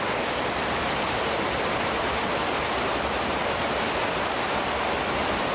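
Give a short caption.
Churning propeller wash in a motor ship's wake: a loud, steady rush of foaming water.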